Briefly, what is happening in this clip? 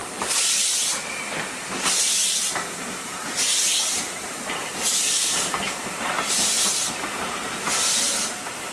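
Steam locomotive pulling away with a passenger train, its exhaust chuffing over a steady hiss of steam.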